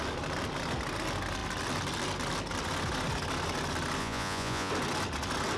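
Drag-racing car's engine idling loudly and steadily while the car creeps forward under its own power.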